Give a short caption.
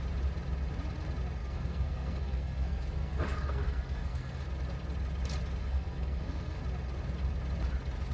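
A steady low mechanical rumble, like an engine running.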